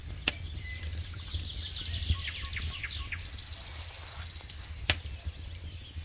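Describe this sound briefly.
Wood campfire crackling, with sharp pops of burning wood scattered throughout.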